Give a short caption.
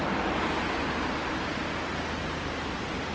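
A car passing on the street.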